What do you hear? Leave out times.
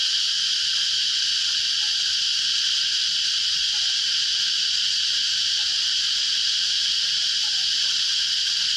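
Steady, high-pitched insect chorus droning without a break, with faint short chirps beneath it.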